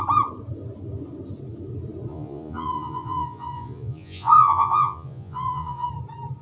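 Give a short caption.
Zebra dove (perkutut) of the gedong mengo type singing in its cage.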